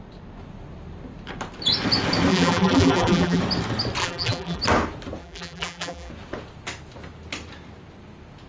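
A window being opened: a rushing scrape for about two seconds, then a run of sharp clicks and knocks, the loudest near the middle, thinning out towards the end.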